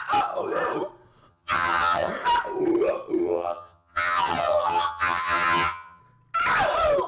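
Loud yelping, squawking vocal cries in short bursts that slide up and down in pitch, with brief pauses in between.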